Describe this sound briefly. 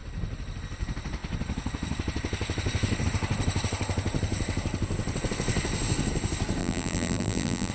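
Boeing CH-47 Chinook tandem-rotor helicopter flying low past.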